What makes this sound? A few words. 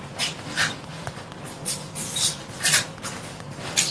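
clicks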